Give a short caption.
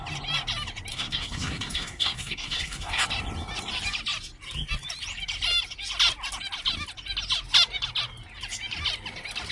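A flock of zebra finches chirping, with many short overlapping calls all through, over a low steady hum.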